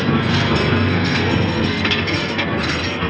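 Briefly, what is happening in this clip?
Newshahi single-cylinder horizontal diesel engine being hand-cranked from cold, its heavy flywheel spinning up.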